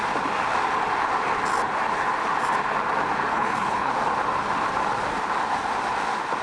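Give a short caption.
Steady road noise inside a car's cabin at freeway speed, the hum of tyres and engine.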